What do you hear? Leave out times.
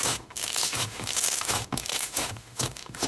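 Hands squishing and kneading a clear jelly cube slime with foam beads, the jelly cubes breaking up under the fingers.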